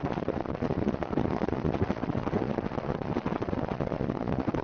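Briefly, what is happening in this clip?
Wind rushing and crackling on the microphone of a camera mounted on a moving motorcycle, mixed with road and engine noise at speed.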